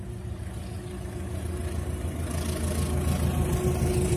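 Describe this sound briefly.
GE CC204 diesel-electric locomotive hauling a passenger train, its engine growing steadily louder as it approaches and draws level.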